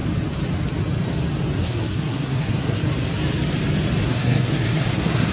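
Steady low mechanical rumble, with a faint high hiss that drops away about half a second in.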